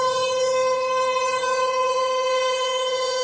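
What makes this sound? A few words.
tornado siren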